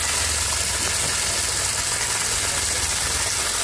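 Water hissing as it sprays in a thin jet from a crack in a PVC water pipe, with water also pouring from the open tap, over a steady low hum.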